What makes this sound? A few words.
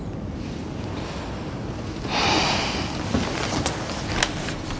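sigh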